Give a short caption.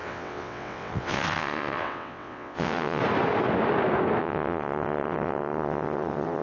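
Funke Kolpo 45 Spezial salute firework.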